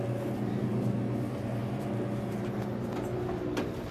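A steady low machine hum made of several steady tones, with no change in level.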